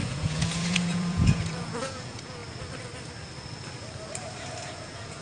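A flying insect buzzing close by for about a second and a half, with a couple of dull knocks near the start, then fading to a faint steady high-pitched whine with scattered faint chirps.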